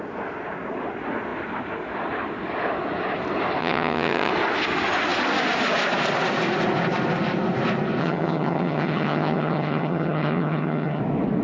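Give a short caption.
F-86 Sabre jet fighter's turbojet passing overhead in a flypast.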